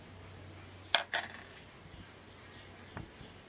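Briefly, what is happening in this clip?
Stainless-steel cookware clinking: a metal spoon taps and scrapes against steel bowls and a pot lid while boiled green-banana pieces are handled.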